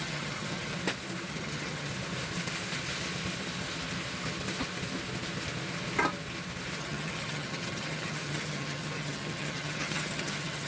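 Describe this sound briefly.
Beef cubes sizzling steadily as they brown in a frying pan, with a few light clicks as metal tongs turn them.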